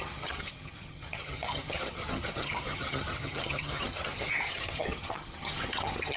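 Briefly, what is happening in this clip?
Mouth sounds of a tongue licking a glass plate with popping candy: wet smacks and scattered sharp clicks and crackles.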